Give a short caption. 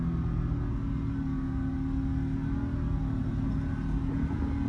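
Nissan D21 Hardbody pickup's V6 engine running steadily under load through sand, heard from inside the cab, over a heavy low rumble.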